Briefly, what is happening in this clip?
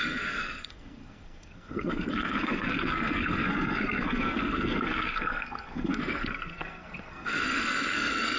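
Open-circuit scuba regulator breathing underwater.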